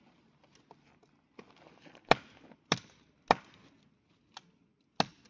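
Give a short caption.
A heavy fixed-blade knife chopping into a thin standing tree trunk.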